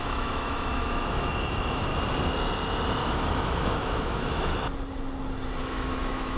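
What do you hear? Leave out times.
KTM 890 Adventure parallel-twin engine running under way, its steady note mixed with constant wind noise.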